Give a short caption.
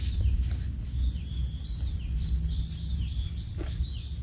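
Outdoor woodland ambience: birds give repeated short chirping calls over a steady high-pitched insect drone, with a low steady rumble underneath.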